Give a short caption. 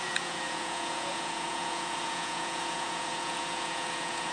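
Shingle delivery truck's engine and boom crane hydraulics running.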